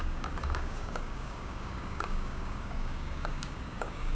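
Computer mouse clicking: about eight light, separate clicks at irregular intervals, over a faint low hum.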